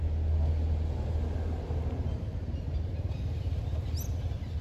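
Low, steady motor-vehicle engine rumble that eases off about two seconds in, with a brief high rising chirp near the end.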